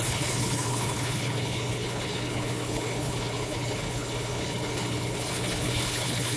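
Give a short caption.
Work Sharp Ken Onion sharpener with its blade grinding attachment running steadily at slow speed, a constant motor hum.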